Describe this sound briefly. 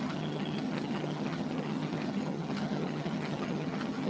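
EWS Class 56 diesel-electric locomotive, with its Ruston-Paxman V16 engine, hauling a train of engineering wagons past at low speed.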